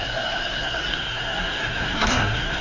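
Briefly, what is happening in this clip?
Two JR East E231 series commuter train units coupling: a faint whine rises slowly as one unit creeps in.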